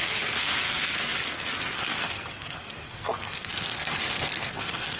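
Water sloshing and splashing in a small fish pond as fish feed at the surface. The splashing eases off over the first few seconds, and there is one short chirp about three seconds in.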